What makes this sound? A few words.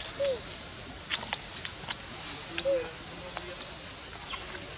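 monkey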